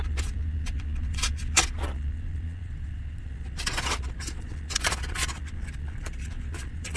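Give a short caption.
Small metal clicks and jingling as thumb screws, washers and wing nuts are handled and fitted to fasten a metal accessory tray onto a telescope tripod's legs, over a steady low hum.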